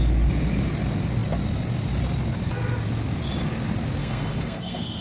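Gas brazing torch burning steadily with a low rumbling hiss while a diamond segment is brazed back onto a core-drill bit.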